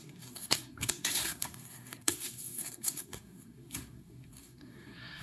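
Panini Illusions trading cards being handled and flipped through by hand: soft, irregular clicks and rustles of card stock sliding against card stock.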